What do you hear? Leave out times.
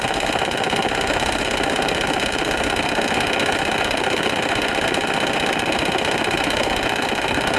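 Small Solar Engines hot air engine running steadily under its flame, its flywheel and piston linkage giving an even mechanical running sound.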